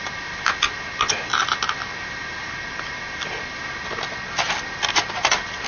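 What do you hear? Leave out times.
Light, irregular clicks and taps as a small screwdriver and screws work against the plastic and metal of a laptop's drive bay and bottom cover. They come in two clusters.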